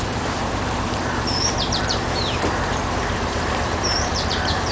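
Steady low drone of the boat's motor, with a bird calling over it twice: each call a short high note followed by a quick run of three or four descending chirps.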